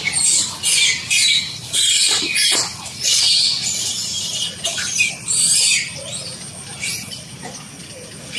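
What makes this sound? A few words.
monkey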